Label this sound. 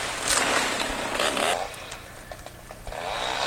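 chainsaw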